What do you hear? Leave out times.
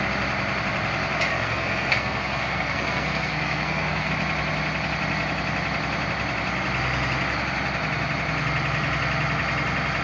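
Diesel engine of a 1999 Sterling boom truck running steadily while its National crane boom is worked.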